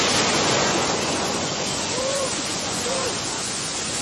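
Rushing, foaming water of tsunami surge waves washing up over a beach, a steady noise that eases off gradually. Two brief rising-and-falling calls sound faintly about two and three seconds in.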